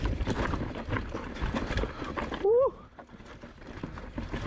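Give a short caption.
Mountain bike riding fast down a rough, rocky and rooty dirt trail: tyres rumbling over the ground, with the chain and frame rattling and clattering over the bumps.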